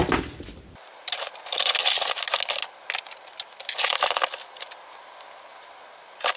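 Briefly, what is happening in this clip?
A 45-year-old Triumph TR7 wiring loom being handled and untangled: irregular bursts of rustling and scraping as the wire bundles are dragged across the workbench, with clicks and clacks from its plastic connectors.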